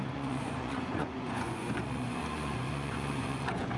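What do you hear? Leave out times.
Garbage truck's diesel engine running, its pitch rising and falling several times.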